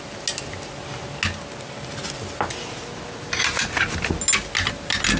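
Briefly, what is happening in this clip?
Pliers working the tabs of a rusty pressed-steel toy truck body as it is taken apart, with irregular sharp metallic clicks and clanks as the steel parts are gripped, bent and handled. A faint steady hum sits underneath.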